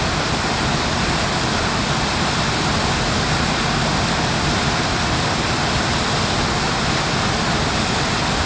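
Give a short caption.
Kivach waterfall: white-water rapids rushing over dark rock in a steady, even rush.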